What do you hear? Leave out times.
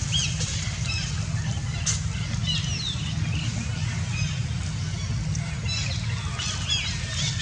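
Scattered short, high-pitched chirping calls, some sliding in pitch, over a steady low rumble.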